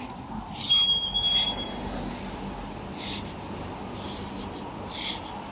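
A heavy wooden door is pulled open by its brass lever handle, with a loud click and a short high squeak about a second in. A steady hiss of open air follows, with a couple of short scuffs.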